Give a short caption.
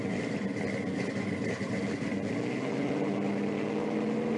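A car engine running loudly.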